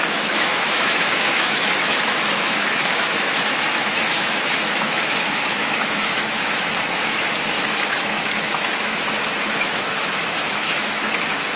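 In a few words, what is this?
rain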